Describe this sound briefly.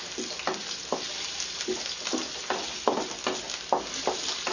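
Sliced onions sizzling in hot olive oil in a wok, with a wooden spatula stirring them and knocking against the pan in repeated short knocks at uneven intervals.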